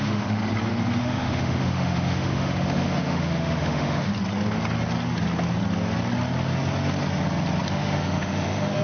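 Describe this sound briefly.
A 4x4's engine running hard, revs rising and falling as the vehicle works to get through deep mud.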